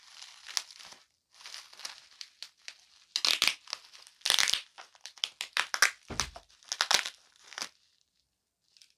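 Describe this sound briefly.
Plastic bubble wrap crinkling and tearing as hands pull it open from a box, in a run of uneven rustling bursts.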